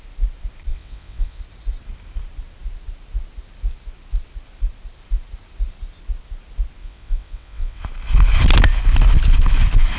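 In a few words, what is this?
footsteps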